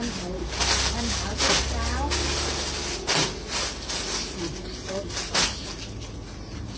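Three sharp clicks or knocks, about two seconds apart, over faint distant voices in a room.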